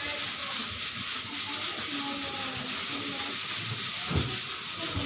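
Cloth being rubbed back and forth over a wall ventilation grille: a steady scratchy hiss of wiping, with a dull low knock about four seconds in.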